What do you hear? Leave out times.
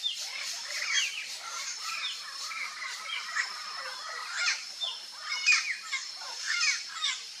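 Turquoise-fronted parrot (Amazona aestiva) calling: a rapid, unbroken run of short squawks and chattering notes.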